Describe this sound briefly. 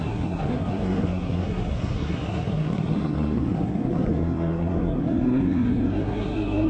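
Yamaha YFZ450R quad's single-cylinder four-stroke engine being ridden hard, its note climbing and falling over and over as the rider accelerates and backs off.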